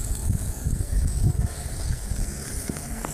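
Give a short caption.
Irregular low rumble of wind and handling on a phone microphone, over a steady hiss of water running onto a freshly cast concrete roof slab that is being flooded for curing.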